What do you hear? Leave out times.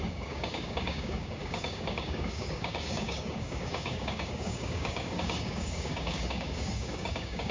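A train passing close by, its wheels clicking over the rail joints in a fast, even rhythm.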